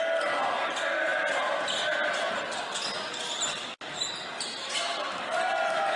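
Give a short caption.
Crowd in a gymnasium cheering and shouting during a basketball game, the ball bouncing on the court, everything echoing in the large hall.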